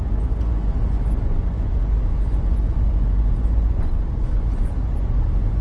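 HGV lorry's diesel engine and tyres heard from inside the cab while driving slowly: a steady low rumble.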